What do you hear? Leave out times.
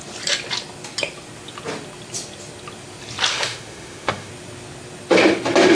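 Heavy cream trickling and dripping from a bottle's pour spout into a steel jigger, faint, with a few small clinks.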